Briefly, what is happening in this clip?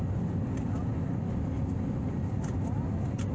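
Jet airliner cabin noise, heard from inside, while the plane rolls along the runway: a steady, loud rumble of the engines and wheels with a low hum, no change in level, and a few faint clicks.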